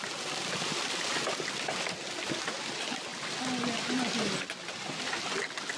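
Hailstorm: a dense, steady hiss of falling hail with many sharp ticks of hailstones striking the ground and house.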